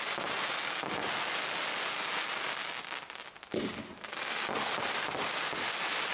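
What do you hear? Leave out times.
Fireworks display of rising comets and aerial shells.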